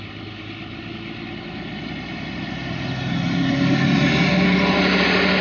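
A lorry's diesel engine running as it approaches on the road, growing steadily louder with tyre hiss, then dropping off sharply near the end.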